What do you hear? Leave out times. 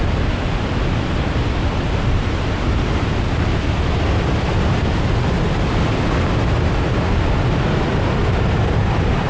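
Ocean surf breaking on the shore below, a steady wash of noise, with wind rumbling on the microphone.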